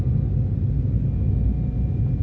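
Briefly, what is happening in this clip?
Steady jet airliner cabin noise heard from a window seat: a loud, even low rumble of engines and airflow, with faint high whine tones from the engines that come and go.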